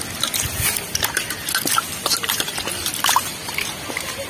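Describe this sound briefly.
Small snails being rubbed and rinsed by hand in water in a steel bowl to wash off mud: faint splashing and sloshing, with scattered sharp clicks of the shells against the bowl and each other.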